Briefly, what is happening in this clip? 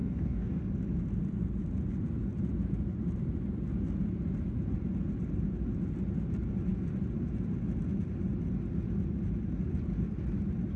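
Steady low rumble inside the cabin of a Boeing 737-800 taxiing, its CFM56 engines at low power.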